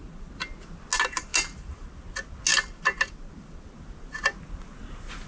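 Light metallic clicks and ticks, about eight, spaced unevenly, from hands working the oil pump's drive chain and sprocket.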